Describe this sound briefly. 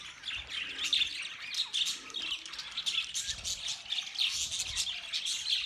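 A flock of budgerigars chattering and chirping without a break, with occasional brief low thumps.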